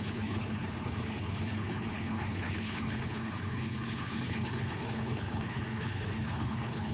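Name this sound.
freight train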